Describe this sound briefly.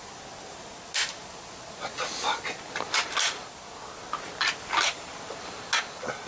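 Savage bolt-action .222 rifle that fails to fire.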